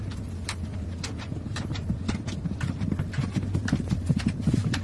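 A cat galloping in a wooden cat exercise wheel: quick, rhythmic paw thumps on the wheel's track over the steady rumble of the turning wheel, the thumping growing louder in the second half.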